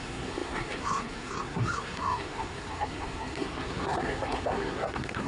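Beauceron puppies whimpering: a run of short, high, rising-and-falling squeaks, thickest in the middle of the stretch, with a few soft clicks of movement close by.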